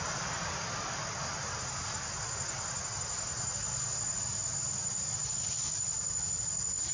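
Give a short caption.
Steady, high-pitched drone of insects calling, one unbroken tone, over a low steady rumble.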